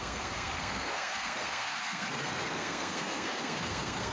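Steady rush of falling water from a waterfall, growing slowly louder.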